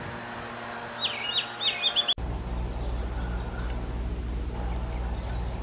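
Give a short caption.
Small birds chirping.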